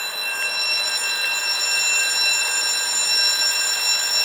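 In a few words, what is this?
train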